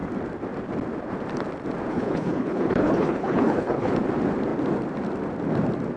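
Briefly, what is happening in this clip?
Wind buffeting the microphone of a camera on a fast downhill ski run, with the hiss of skis sliding over packed snow.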